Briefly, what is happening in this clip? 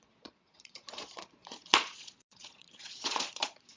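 Football trading-card packaging being torn open: wrapper crinkling and tearing in short, irregular rustles and sharp clicks.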